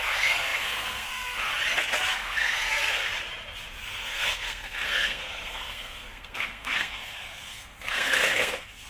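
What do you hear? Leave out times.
Remote-control stunt car's small electric drive motors whirring, with the pitch rising and falling, as it drives over a tiled floor.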